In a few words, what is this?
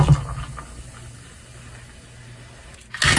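ice in glass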